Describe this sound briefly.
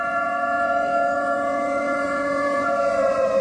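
Air-raid-style warning siren wailing, sounding the alert for a fighter scramble.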